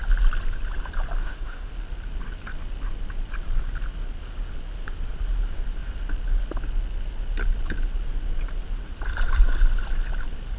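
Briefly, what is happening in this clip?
Water sloshing around a plastic kayak with wind rumbling on the microphone, broken by three louder bursts of splashing as a hooked kahawai thrashes at the kayak's side.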